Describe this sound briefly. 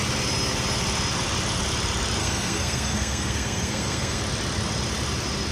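Steady city street traffic: vehicle engines running and tyres on the road.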